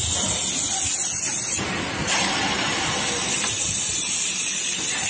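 Compressed air hissing from a grinding-wheel molding press in two long blasts, with a short break about one and a half seconds in.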